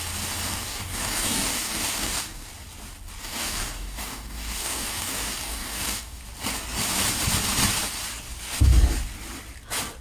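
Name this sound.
plastic bag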